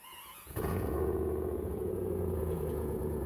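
A vehicle engine running loud and steady with a deep rumble. It comes in suddenly about half a second in, after a short, quieter lead-in.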